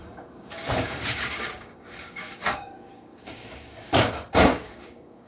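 Baking sheet being slid onto a metal oven rack and the oven door shut: light clicks and scrapes, then two louder thumps about four seconds in.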